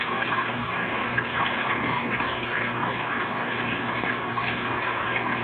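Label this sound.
aquarium bubbler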